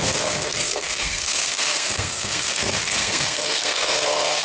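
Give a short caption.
Cut sugarcane stalks rustling and clattering as they are gathered by hand, with irregular sharp knocks as stalks strike each other and the pile.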